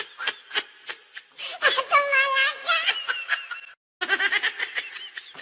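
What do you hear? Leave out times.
A man laughing in repeated bursts with his mouth full, over the crackle of crispy chicharon being chewed.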